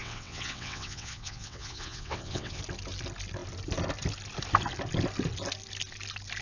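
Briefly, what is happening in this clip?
Water pouring and trickling, with splashing as peeled onions and carrots are moved by hand in a bowl of water. A few sharp knocks stand out over it.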